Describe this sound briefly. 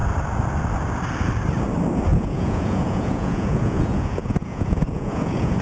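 Steady wind rushing over the microphone in flight under a powered paraglider wing.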